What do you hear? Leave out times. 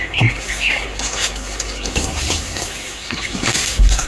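Paper cards and banknotes rustling and tapping as they are handled.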